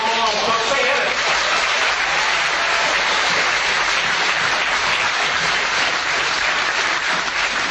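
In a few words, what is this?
applause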